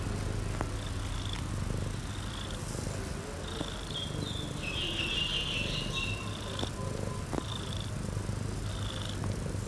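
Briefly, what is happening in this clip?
Domestic cat purring steadily, close up.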